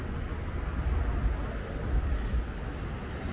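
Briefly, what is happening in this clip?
City street traffic: vehicles passing with a steady low rumble that swells now and then as louder ones go by.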